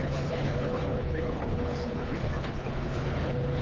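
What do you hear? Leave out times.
City bus engine and drivetrain running as the bus drives, heard from inside the cabin.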